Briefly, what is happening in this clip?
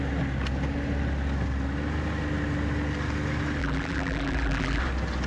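A motor vehicle under way: its engine runs steadily with a low drone, and its note wavers a little with speed.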